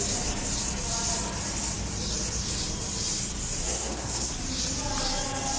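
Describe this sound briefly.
A duster rubbed back and forth across a chalkboard, wiping off chalk writing in quick, even, hissing strokes.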